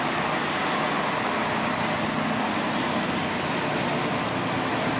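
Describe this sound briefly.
A modern single-decker bus's diesel engine pulling away close by, its pitch rising as it accelerates.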